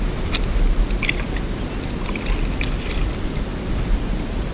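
Water splashing and dripping lightly around a fishing kayak on calm water: a few small sharp ticks in the first three seconds over a low steady rumble.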